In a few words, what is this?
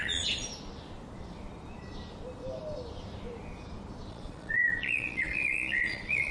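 bird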